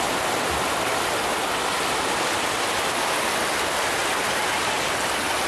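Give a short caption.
Swollen, muddy Ganga floodwater rushing steadily over submerged ghat steps. The river is in spate from continuous rain in the hills.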